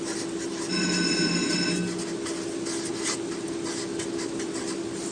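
Felt-tip marker writing on paper: faint scratchy strokes as words are written out. About a second in, a faint steady tone sounds for about a second over a low steady hum.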